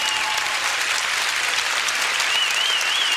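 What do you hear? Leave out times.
Audience applauding steadily as a dance performance ends. Someone whistles high over it.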